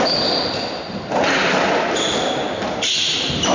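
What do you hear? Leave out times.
A racketball rally on a squash court: the ball being struck by the rackets and thudding off the walls and floor, with sharp shoe squeaks on the wooden floor as the players move.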